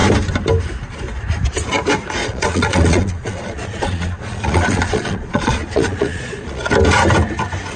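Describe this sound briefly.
Rubber drive belt on a semi truck scraping and rubbing as it is worked off around the engine's cooling-fan blades one blade at a time, with irregular clicks and knocks of handling.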